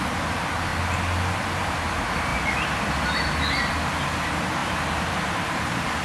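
Outdoor ambience: a steady low rumble and hiss, with a few faint bird chirps about two to three seconds in.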